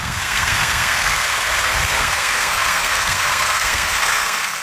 Soundscapes > Nature
water on rocks
# 00:05:037 water sound
water, fiedrecording, rocks